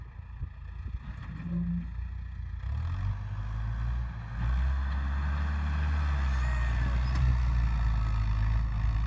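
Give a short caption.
John Deere 310E backhoe's diesel engine running under load, its revs rising and falling as it works.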